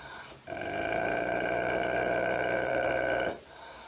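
A large mastiff-type dog growling at its own reflection in a mirror: long, steady, deep growls with short breaths between them. One growl ends just after the start, and another lasts about three seconds.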